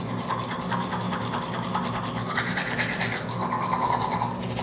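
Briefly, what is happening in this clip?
Manual toothbrush scrubbing teeth in a wet, foamy mouth.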